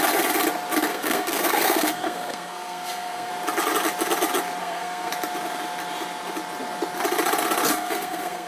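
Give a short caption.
A carrot being grated on a plastic hand grater into a pot.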